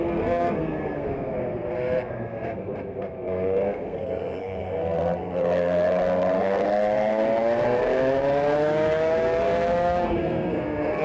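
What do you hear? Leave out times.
Vintage racing kart's two-stroke engine, heard from the driver's seat, revving up and down with the track.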